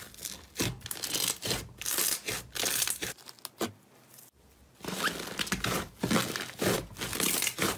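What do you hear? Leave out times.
Slime squished and worked by hand. First, sparse wet clicks and pops as clear slime is pressed in a glass bowl.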